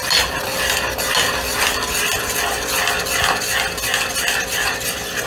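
A spoon stirring melted chocolate and butter in a small stainless steel saucepan: soft scraping with a few sharp clinks against the pan, the two loudest about a third of a second and one and a half seconds in.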